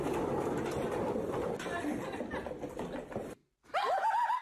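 Busy school-hallway din of many overlapping voices that cuts off abruptly. After a moment's silence, a single high voice breaks into a run of short rising cries.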